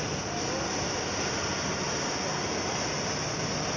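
Earthsaver P13's Caterpillar 3412 V12 diesel engine running steadily at high speed, with a constant high whine above the engine note.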